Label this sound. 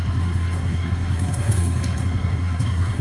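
squeaky toy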